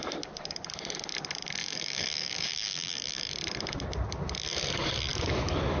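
Fishing reel clicking rapidly in runs, with a pause in the middle, while a hooked barbel is played in.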